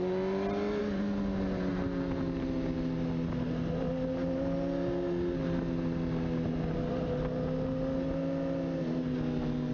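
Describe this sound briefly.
Sport motorcycle engine heard from on board, its pitch rising as the throttle opens and falling as it is rolled off, several times over, with wind rushing past.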